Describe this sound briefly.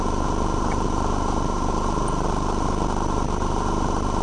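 An engine running steadily at idle, a constant low drone with a steady whine on top.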